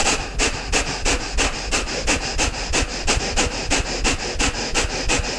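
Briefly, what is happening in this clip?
A woman doing breath of fire (fire breathing): a soft breath in.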